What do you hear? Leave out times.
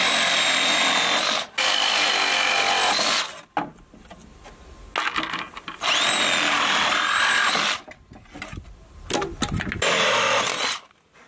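Ridgid reciprocating saw cutting through the nails that hold pallet planks to the stringers.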